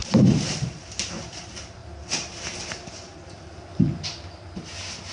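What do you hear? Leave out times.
Footsteps and handling noise on a concrete floor.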